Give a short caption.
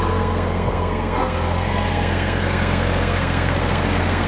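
Kubota compact tractor's diesel engine running as the tractor drives by.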